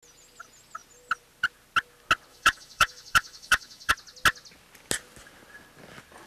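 Wild turkey yelping: a run of about a dozen evenly spaced notes, roughly three a second, building up then fading, with one more loud note a little later. A high songbird trill sounds briefly near the start, and a buzzy high trill runs through the middle.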